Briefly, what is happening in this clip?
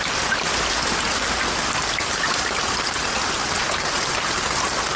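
Steady water noise, a soft even hiss, with scattered faint ticks and clicks through it.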